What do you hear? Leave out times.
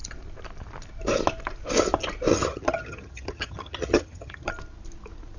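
Wooden spoon scraping and knocking against a large glass bowl, gathering up the last of the curry and rice. Many sharp clinks, some leaving a brief ring from the glass, with softer chewing between them.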